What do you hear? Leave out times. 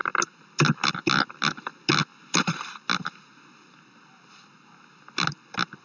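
Computer keyboard keys clicking as a title is typed.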